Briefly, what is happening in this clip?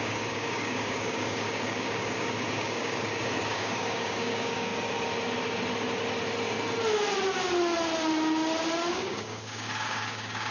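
A belt-driven mini rice sheller and its 20 hp electric motor running with a steady drone.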